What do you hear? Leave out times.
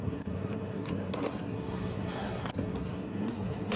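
Clear plastic shrink wrap being peeled off a boxed CD album and crinkling in the hands.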